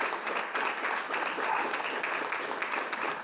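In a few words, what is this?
audience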